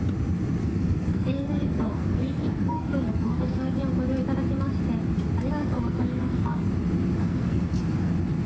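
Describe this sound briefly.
A cabin attendant's announcement over the aircraft PA, heard over the steady low rumble inside the cabin of a Boeing 787-8 as it taxis after landing.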